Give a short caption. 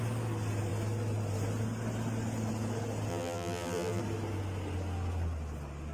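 Dump truck's diesel engine running under load as the truck drives through deep mud.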